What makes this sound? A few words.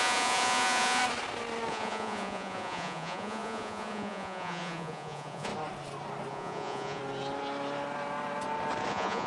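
car engine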